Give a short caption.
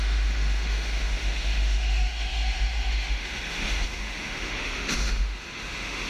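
Racing engine revving up and down again and again, its pitch rising and falling over a heavy low rumble.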